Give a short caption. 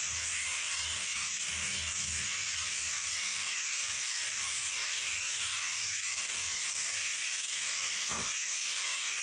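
A large flock of small birds calling all at once: a dense, shrill, continuous chatter of many overlapping high chirps.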